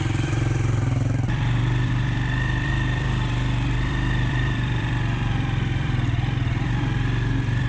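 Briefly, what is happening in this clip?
Motorcycle engine running as the bike climbs a rough dirt track.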